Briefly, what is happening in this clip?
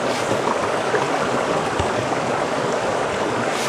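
Creek water running over rocks, a steady rush.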